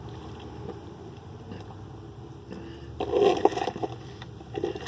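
Iced coffee being sipped through a straw from a plastic cup: a short gurgling slurp about three seconds in and a brief one near the end, over a faint steady low hum.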